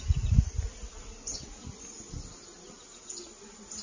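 Honeybees buzzing faintly around the hives, with a low rumble on the microphone in the first second.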